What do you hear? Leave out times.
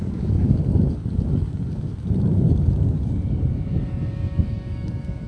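Engines of O.S.-powered radio-control model aircraft running as the planes fly past, with wind noise on the microphone.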